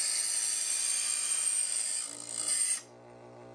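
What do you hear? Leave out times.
Chef'sChoice Hybrid 250 electric knife sharpener, its motor humming while a cleaver blade is drawn through a motor-driven diamond-disc stage.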